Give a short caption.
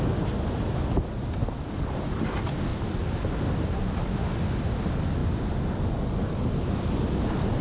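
Loud rushing of a whitewater rapid, heard from inside a kayak running it, with water splashing over the camera.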